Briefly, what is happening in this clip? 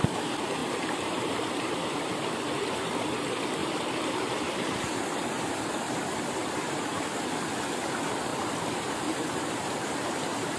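Small waterfall splashing into a rocky pool and the stream running on below it: a steady, even rush of water.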